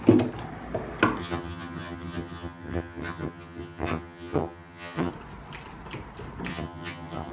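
One-handed trigger bar clamps being ratcheted tight and knocking against a wooden workbench as a pine board and a plastic rafter square are clamped down: a string of irregular clicks and knocks, the loudest just after the start and about a second in.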